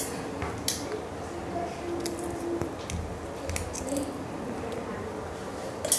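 Small green cardamom pods being peeled open by hand over a steel mixer-grinder jar: a few faint, sharp cracks and clicks as the husks split and the seeds drop in, the loudest near the end.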